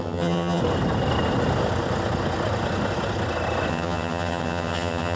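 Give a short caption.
Engine of a Praga V3S 6x6 trial truck running under load as the truck crawls over steep off-road terrain.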